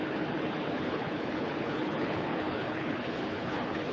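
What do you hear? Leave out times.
Airbus A350-900's Rolls-Royce Trent XWB turbofans at takeoff thrust during the takeoff roll: a steady, even jet roar.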